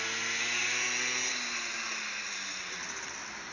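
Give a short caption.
Ganz UV tram approaching on the track.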